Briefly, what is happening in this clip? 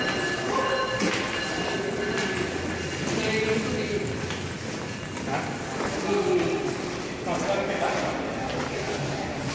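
Footsteps of a crowd of commuters walking through a concrete pedestrian tunnel at a train station, with voices talking in the background and a faint steady high hum. Now and then there is a sharp knock.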